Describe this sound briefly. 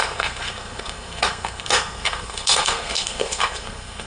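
Hard plastic clicks and taps of LEGO bricks as a trailer is set onto a truck's coupling and the model is handled on a baseplate: a string of irregular short clicks, a few at a time, with pauses between.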